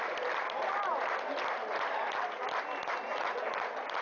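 An audience applauding with dense, steady clapping, with voices calling out from the crowd over it.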